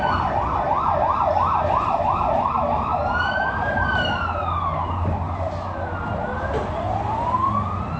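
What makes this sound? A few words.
siren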